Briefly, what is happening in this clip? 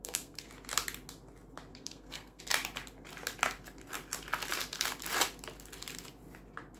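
Thin plastic packaging bags crinkling and rustling as they are cut open with scissors and handled, with scattered sharp clicks and taps.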